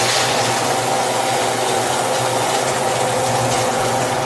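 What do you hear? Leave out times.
Steak sizzling in hot oil in a cast-iron skillet, over a steady mechanical hum.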